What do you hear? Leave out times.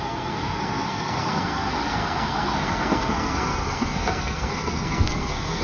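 Mercedes-Benz Sprinter ambulance van driving past at low speed and pulling away.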